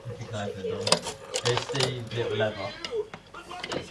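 Low, indistinct voice talking, broken by a few sharp clicks and knocks, the loudest about a second in.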